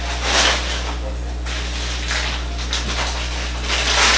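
Rustling and handling of packaged items being rummaged through, with two louder bursts about half a second in and near the end, over a steady low hum.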